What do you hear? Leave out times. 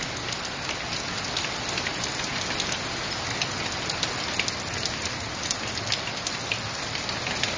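Hard rain falling steadily: a dense hiss with many sharp drop ticks over it.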